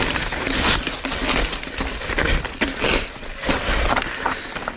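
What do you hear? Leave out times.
Mountain bike descending a dirt singletrack: wind rushing over the microphone and tyres rolling on dirt, broken by frequent sharp clatters as the bike hits bumps.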